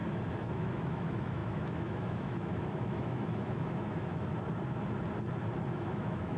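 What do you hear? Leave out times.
Steady road and engine noise inside a car's cabin as it drives along a highway, an even low rumble that does not change.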